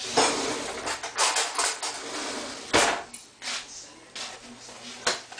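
Kitchen handling noise: a couple of seconds of rough rustling and scraping, then two sharp knocks a little over two seconds apart.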